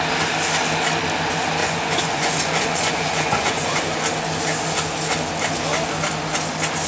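Hot umu rocks sizzling and crackling steadily in the coconut-cream sosi sauce in a wooden tanoa bowl, burning and caramelising it. A steady low hum runs underneath.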